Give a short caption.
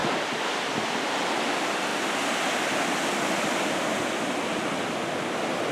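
Surf from a waist-high typhoon swell breaking and washing onto the beach.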